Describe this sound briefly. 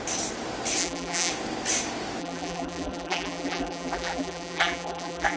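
Hand tools and small metal parts clicking and clinking irregularly as they are picked up and set down during engine assembly, over a steady low hum.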